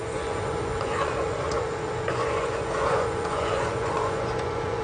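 Steel spoon stirring and scraping thick, watery mashed vegetables in a metal pot, with a few light clicks of the spoon against the pot, over a steady hum.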